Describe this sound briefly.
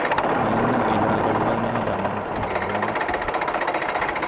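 Rental go-kart's small engine running at speed, with the kart's chassis and steering rattling and vibrating, a loud steady buzz.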